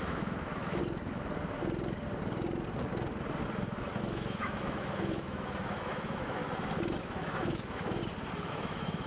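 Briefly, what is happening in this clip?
A go-kart's small engine running continuously under power, recorded onboard the kart, as it laps the track.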